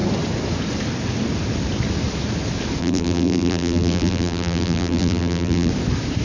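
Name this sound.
thunderstorm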